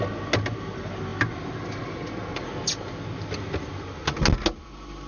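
Refrigerator being used: light clicks and clinks as food is handled on the door shelves, then a few loud knocks near the end as the fridge door swings shut, after which everything is muffled under a steady low hum.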